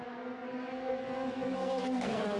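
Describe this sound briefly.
Race car engines running in the pit lane, the engine note rising and falling again and again as cars rev and pass.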